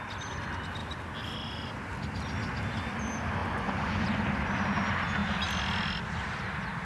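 Outdoor background noise, a low rumble and hiss that swells toward the middle and eases off, with short bird calls about one and a half seconds in and again about five and a half seconds in.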